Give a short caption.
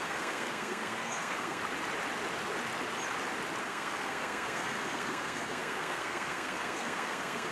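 Steady rush of river water flowing over rocks, even and unbroken, with faint short high chirps now and then.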